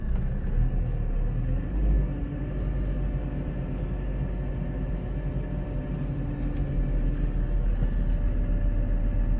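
JCB telehandler's diesel engine running under way, heard from inside the cab: a steady low rumble with a faint, even engine tone.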